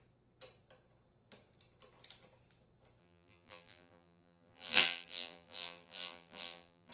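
Ratchet with a 10mm socket tightening the nut and bolt on a lawn mower's brake cable retainer. Light scattered clicks as the parts are fitted and the nut is started, then about six quick ratcheting strokes in the last few seconds.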